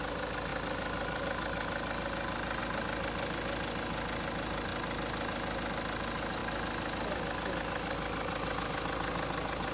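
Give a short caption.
Mercedes OM646 2.2 CDI four-cylinder common-rail diesel idling steadily with the bonnet open.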